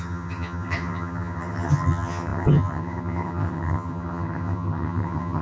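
Sboly single-serve coffee maker running steadily as it brews, a low mechanical hum with a faint whine. About two seconds in a cup knocks twice on the counter, then is set down with a sharper thump.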